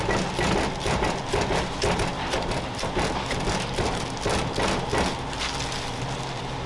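Restaurant clatter: many short, irregular clicks and knocks of dishes and utensils.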